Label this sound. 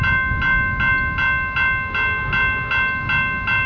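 level crossing bell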